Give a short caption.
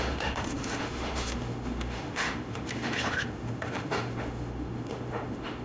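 Makeup packaging and compacts being handled on a tabletop: scattered small clicks, taps and light knocks of plastic and cardboard.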